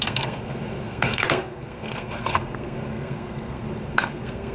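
Scattered light clicks and clatter of a pair of pliers and small plastic parts being handled, the loudest cluster about a second in.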